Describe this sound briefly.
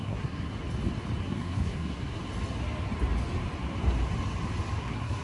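A JR East E531 series electric multiple unit pulling away from the platform and gathering speed. It gives a low rumble with a thin electric motor whine over it, and it grows a little louder as the cars pass.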